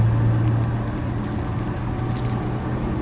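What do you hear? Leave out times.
Car engine and tyre noise heard from inside the moving car's cabin: a low engine hum over road rumble. The engine's pitch shifts a few times.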